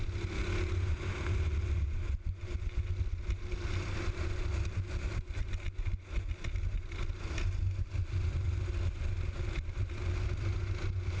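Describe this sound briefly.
Honda single-cylinder four-stroke box-stock kart engine running at racing speed, its pitch rising and falling with the throttle through the corners, heard from the kart itself with heavy low rumble from the onboard microphone.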